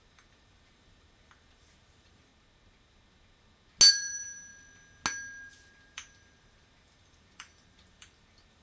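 Tuning fork struck twice about a second apart, each strike a sharp clink followed by a clear ringing tone that fades over a second or so; the first strike is the loudest. Then a scatter of light ticks as the small hanging ball taps against the vibrating prongs.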